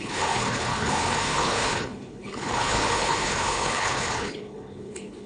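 Overlock sewing machine stitching a strip of rigid woven fabric in two runs of about two seconds each, picking up speed at the start of each run, with a short stop between them.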